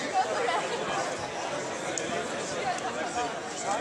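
Crowd of spectators chattering, many overlapping voices in a steady babble with no single clear speaker.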